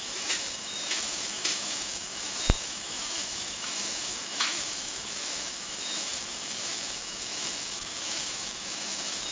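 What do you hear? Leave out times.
MIG welding arc hissing and sizzling steadily as the torch runs a weld on steel plate.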